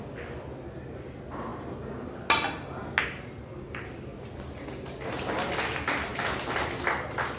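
Carom billiard balls clicking: a sharp crack about two seconds in and a second click under a second later, then a run of lighter, quicker clicks toward the end, over a hall murmur of voices.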